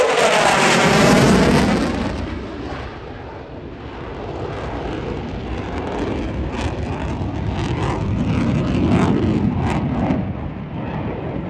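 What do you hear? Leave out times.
F-16 Fighting Falcon's jet engine (GE F110) as the fighter flies its display.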